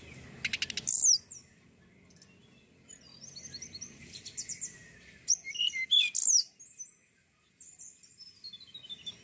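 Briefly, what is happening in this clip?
Hill blue flycatcher (tledekan) singing in short, scattered phrases of high, sharp notes and quick trills, with pauses between phrases, over a faint low rumble.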